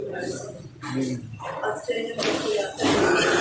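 Paper pages of a small book being turned, with soft murmuring and throat-clearing sounds from a man and a sharp click about two seconds in.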